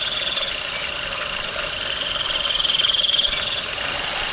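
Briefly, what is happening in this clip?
Repeating night-time animal calls.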